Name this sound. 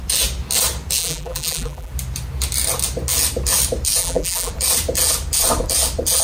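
ratchet wrench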